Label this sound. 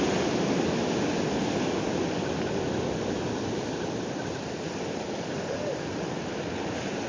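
ocean waves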